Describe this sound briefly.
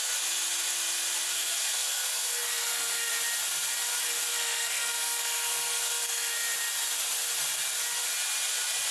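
Home-built CNC router's spindle running and its bit cutting a carved pocket into a painted wooden block: a steady machine hiss with faint whining tones that come and go as the cut moves.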